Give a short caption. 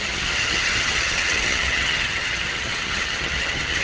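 Steady rush of whitewater in a river rapid heard from a kayak.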